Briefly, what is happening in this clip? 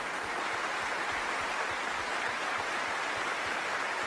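Steady, sustained applause from a large theatre audience.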